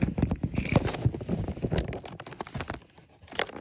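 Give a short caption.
A cardboard chocolate advent calendar being handled as a door is pushed and torn open: scattered clicks and taps.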